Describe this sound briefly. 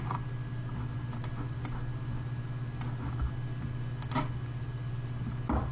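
Scattered clicks of a computer mouse and keys as the 3D model is worked on, about eight in all.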